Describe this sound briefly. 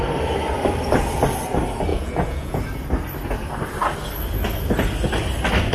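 Tram running on its rails over a steady low rumble.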